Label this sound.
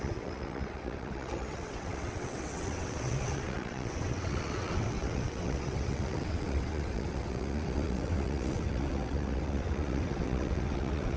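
subway train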